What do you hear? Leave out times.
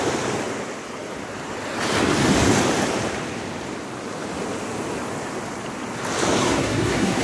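Small sea waves breaking and washing up over a pebble shore.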